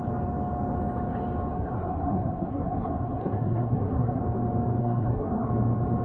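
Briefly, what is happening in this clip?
Steady hum inside a commuter train car, with two steady whining tones over a low rumble and a few faint knocks.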